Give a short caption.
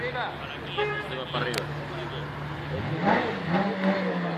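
Sports car engines running at low speed.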